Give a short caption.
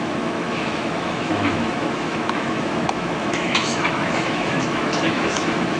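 Indistinct chatter of several people talking among themselves at once in a room, a steady murmur with no single voice standing out.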